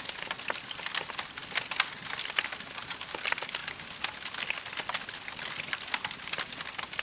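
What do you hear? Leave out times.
Wood fire of burning logs crackling steadily: a dense run of small sharp pops and snaps over a steady hiss.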